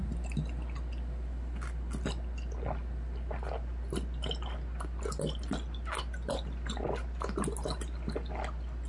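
A person chugging from an upturned glass soju bottle in one go: a run of faint, irregular swallowing gulps and wet mouth clicks, more frequent and distinct from about four and a half seconds in.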